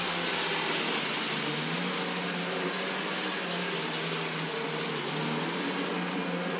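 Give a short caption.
Shark NZ801UKTSB Anti-Hair Wrap upright vacuum cleaner running on its carpet setting, pushed back and forth over a rug as it sucks up scattered debris. A steady airy rush over a low hum that wavers slightly in pitch.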